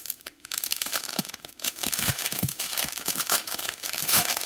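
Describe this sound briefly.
Plastic trading-card pack wrappers being torn open and crumpled in the hands.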